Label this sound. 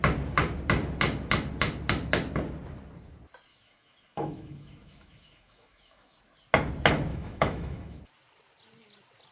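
wood striking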